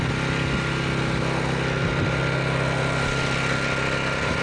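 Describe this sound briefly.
An engine running steadily at a constant speed, with a steady high whine over its hum.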